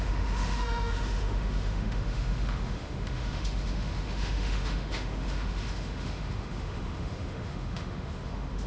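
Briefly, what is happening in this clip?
Urban street ambience: a steady low rumble of passing vehicles, with scattered short clicks and knocks.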